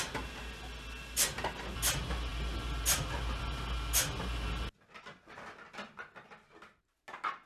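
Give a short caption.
Bench-mounted circular saw running with a steady hum while cutting a bamboo stalk into sections.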